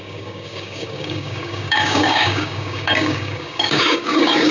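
A spoon stirring thick carrot halwa (gajar ka halwa) in a steel pot, scraping the pot a few times starting about two seconds in, over a low steady hum.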